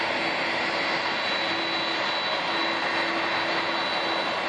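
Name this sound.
jet engine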